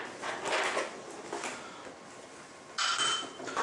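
Small glass measuring vessel knocking and clinking against a plastic bottle as liquid is poured from it: a few light knocks, then a sharper clink with a short ring about two and a half seconds in.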